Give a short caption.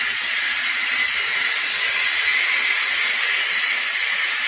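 OO gauge prairie tank model locomotive running on the layout, its electric motor making a steady, noisy high whir while it hauls a heavy four-coach train.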